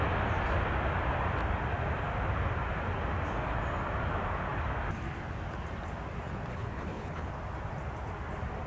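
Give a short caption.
Airbus A380 jet engine noise fading away as the aircraft moves off.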